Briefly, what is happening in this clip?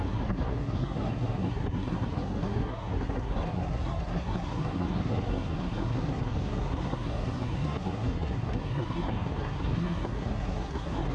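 Royal Enfield Classic's single-cylinder engine and exhaust running at a steady highway cruise, with a steady low hum and wind rushing over the handlebar-mounted microphone.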